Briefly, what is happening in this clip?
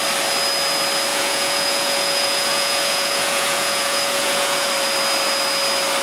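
Hoover Telios vacuum cleaner running steadily: a constant rush of air with a steady high whine from the motor, unchanging throughout.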